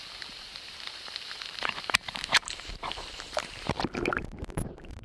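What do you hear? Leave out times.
Wet handling noise and splashes close to the microphone, sharp clicks and knocks.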